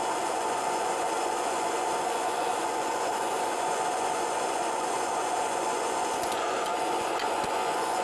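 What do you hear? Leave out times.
Steady background hiss with no distinct events.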